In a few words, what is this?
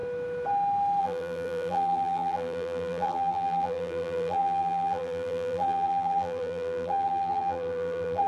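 level-crossing alarm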